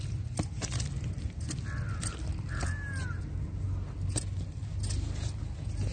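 Hands planting cabbage seedlings in dry soil and handling a plastic basket: scattered soft knocks, scrapes and rustles. A bird calls briefly twice, about one and a half and two and a half seconds in.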